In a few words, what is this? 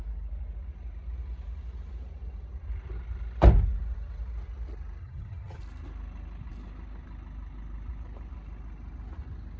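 car door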